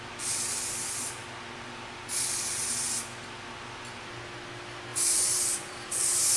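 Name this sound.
spray can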